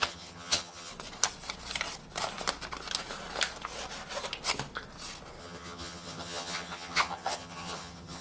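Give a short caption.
A large sheet of origami paper being creased and pushed into a folded tessellation by hand: irregular crisp crinkles and small clicks of the paper.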